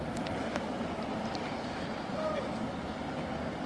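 Steady rushing noise of the S.S. Badger car ferry manoeuvring into its slip, its propeller wash churning the water, with an even level throughout.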